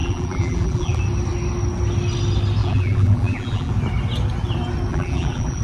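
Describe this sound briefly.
Outdoor ambience.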